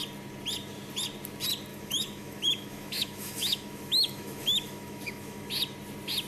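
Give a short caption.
Khaki Campbell duckling peeping while still half inside its egg during an assisted hatch.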